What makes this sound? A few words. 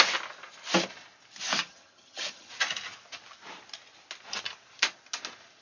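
tableware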